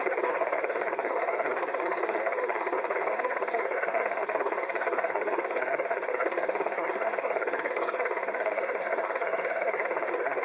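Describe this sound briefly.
Steady mechanical whirr: an even hum with a hiss over it that does not change.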